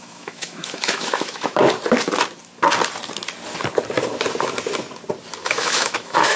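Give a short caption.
Packaging handled while products are unpacked from a cardboard box: crinkling and rustling in bursts.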